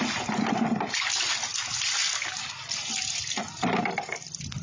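Water splashing and sloshing in a large basin as hands scoop and wash in it. A couple of short low grunt-like sounds break in near the start and about four seconds in.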